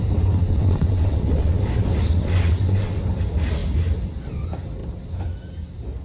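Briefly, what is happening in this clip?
Tram running, a steady low rumble heard from inside the car.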